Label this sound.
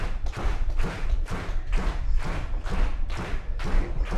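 clapping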